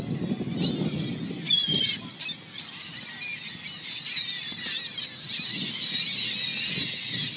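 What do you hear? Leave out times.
A large flock of gulls calling all at once, a dense high-pitched chorus of squealing cries, the birds massed in a feeding frenzy over dumped bread.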